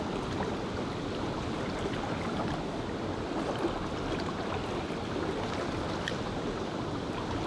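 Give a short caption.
Mountain river running steadily.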